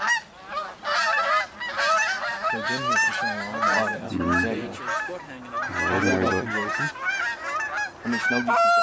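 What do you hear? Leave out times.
A flock of geese honking, many calls overlapping.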